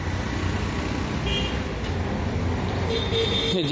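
Street ambience: steady traffic rumble with a brief high horn toot about one and a half seconds in, then a man's voice starting near the end.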